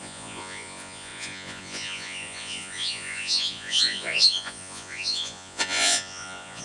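Birds chirping and singing in quick, varied calls over light handling noise as hands coat fish pieces with turmeric on a plastic tray. A brief sharp sound comes about five and a half seconds in.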